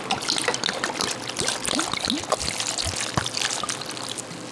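Chili peppers tipped into a container: an irregular scatter of small knocks and clicks that thins out after about three and a half seconds.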